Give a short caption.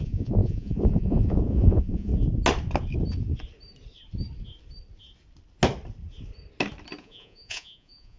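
An axe splitting firewood on a chopping block.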